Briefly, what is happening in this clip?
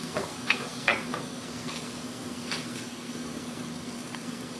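A rice and vegetable mix hits a hot nonstick wok and sizzles loudly, the hiss slowly dying down as the pan takes the load.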